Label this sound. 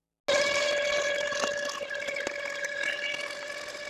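garden shredder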